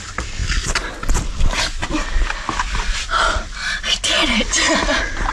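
A woman breathing hard and gasping as she squeezes up through a narrow sandstone crack, breaking into laughter near the end, with short knocks and scuffs against the rock.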